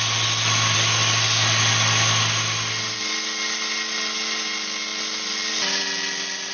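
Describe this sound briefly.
Belt grinder running while the steel machete blade is ground against the belt: a steady hiss over a motor hum whose pitch shifts a few times.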